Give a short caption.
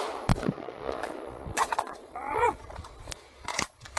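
Several rifle shots from a CQ-A M4-type carbine in .223 Rem / 5.56x45, sharp single reports at irregular spacing.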